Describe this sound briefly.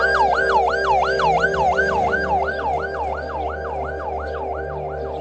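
Ambulance siren: a wail rising in pitch.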